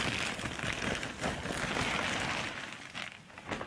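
Thin plastic sack rustling and crinkling as clothes are pulled out of it, loud at first and fading over the last second, with a couple of sharper crackles near the end.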